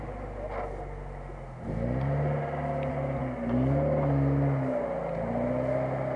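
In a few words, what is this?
car engine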